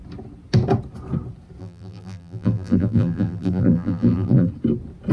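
Electrical wires being twisted together in a plastic wire nut by hand at a metal junction box: scattered small clicks and scrapes, with a quick run of them from about two and a half to four and a half seconds in and a louder brushing scrape near the end.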